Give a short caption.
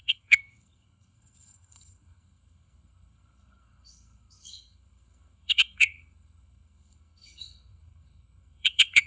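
Yellow-vented bulbul calling.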